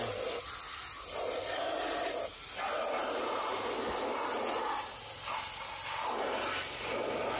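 Water hissing from a garden hose spray nozzle and splashing on a muddy plastic toy car. The spray comes in uneven surges a second or two long, with brief dips between them.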